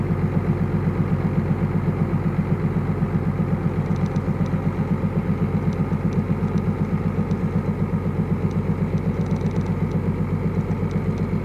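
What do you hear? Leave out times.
International DT-530 8.7-litre six-cylinder diesel engine of an AGCO Allis 9675 tractor idling steadily, with an even low pulse and no change in engine speed.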